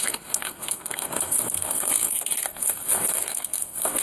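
Baking parchment paper crinkling in irregular crackles as it is handled and peeled away from a baked cheesecake.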